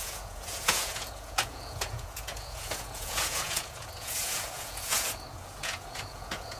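Footsteps crunching and rustling through dry bamboo leaves and twigs, roughly one step a second, with a few sharp snaps of twigs.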